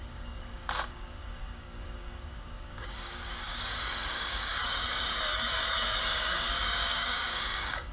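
Cordless drill spinning a coring tool onto the end of aluminum-shielded hardline coaxial cable, coring out the dielectric and shield. It starts about three seconds in with a whine that rises in pitch and then holds, runs for about five seconds, and cuts off suddenly; a sharp click comes about a second in.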